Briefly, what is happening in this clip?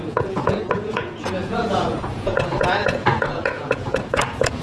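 Knife chopping rapidly on a cutting board.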